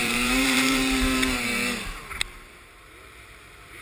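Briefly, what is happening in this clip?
Snowmobile engine at high revs, held nearly steady.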